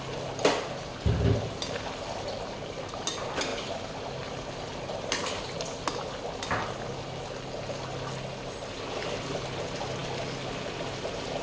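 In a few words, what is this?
simmering curry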